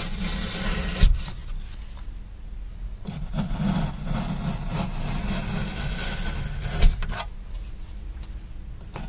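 Y-shaped vegetable peeler shaving thin strips off a block of packed kinetic sand, a soft scraping rub in short passes, with two brief clicks.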